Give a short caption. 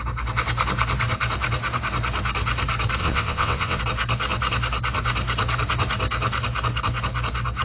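A coin scratching the coating off a scratch-off lottery ticket.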